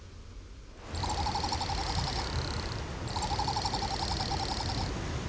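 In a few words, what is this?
bird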